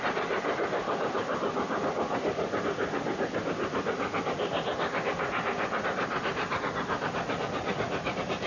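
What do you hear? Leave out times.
LNER A4 Pacific No. 4498 'Sir Nigel Gresley', a three-cylinder steam locomotive, working a train with a rapid, even chuffing of exhaust beats heard across the valley. It eases slightly in loudness as it goes.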